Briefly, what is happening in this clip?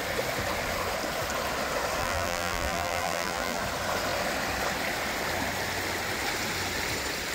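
Fremont River, a small mountain river, running with a steady rush of water.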